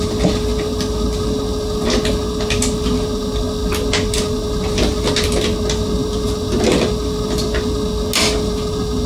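Scattered light clicks and taps at irregular intervals, with one sharper, louder click about eight and a half seconds in, over a faint steady hum.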